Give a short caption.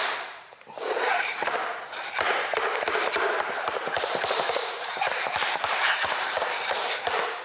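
Vinyl floor planks being fitted together by hand: scraping and sliding, with many quick clicks and taps as the joints are knocked into place, pausing briefly a few times.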